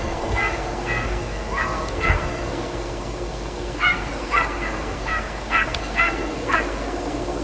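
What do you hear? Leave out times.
Distant animal calls.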